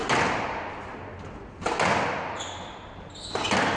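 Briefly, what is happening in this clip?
Squash ball being struck back and forth in a rally.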